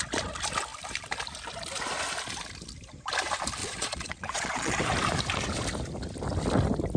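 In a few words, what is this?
water splashing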